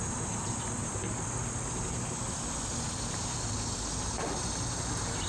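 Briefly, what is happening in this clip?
Steady high-pitched insect chorus with no break.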